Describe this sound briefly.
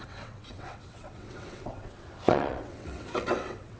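Scattered knocks and scrapes of a chisel plane and a wooden box being handled on a bench.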